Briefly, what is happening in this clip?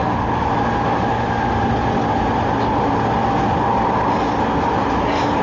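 Running sound of a JR 209 series 3100 subseries electric train with a GTO-VVVF inverter and MT73 traction motors, heard from inside the car: a steady rumble of wheels on rail with humming motor tones that slowly fall in pitch as the train slows.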